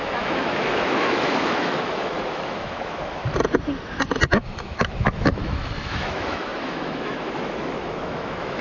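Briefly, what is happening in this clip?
Shallow surf washing in over a sandbar, with wind on the microphone.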